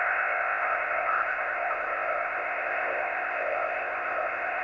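Yaesu FT-847 transceiver receiving on 7.272 MHz in the 40-metre amateur band: a steady hiss of band noise and static from its speaker, cut off above the narrow voice passband, with faint traces of an unintelligible voice under the noise.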